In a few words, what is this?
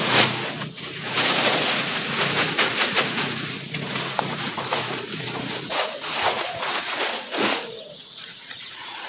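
plastic bag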